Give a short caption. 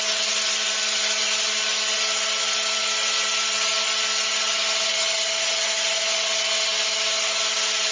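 Small corded electric saw running at a steady pitch with a whine over a hissing whir.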